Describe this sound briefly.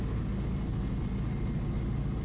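PAZ-32054 bus moving along the road, heard from inside the cabin: its V8 petrol engine running with a steady low hum under continuous road and tyre noise.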